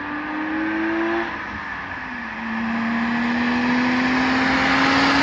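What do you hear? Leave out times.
Car engines fitted with equal-length exhaust headers, accelerating hard through the gears. The note climbs, falls at an upshift.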